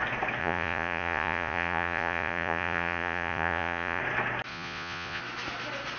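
Chicken skins deep-frying in hot oil in a pot, a steady sizzle with many small crackles and pops. About four seconds in it cuts off suddenly and gives way to a quieter, even hiss.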